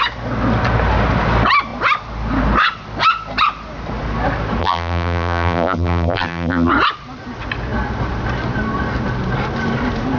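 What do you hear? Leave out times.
Patterdale Terrier puppies yapping in play: short, high-pitched barks at irregular intervals, a dozen or more.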